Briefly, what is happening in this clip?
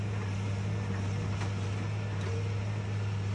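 Diesel engine of a Cat tracked log loader running steadily under load as the machine swings and lifts its boom.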